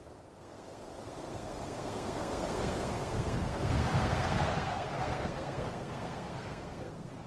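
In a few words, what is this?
waves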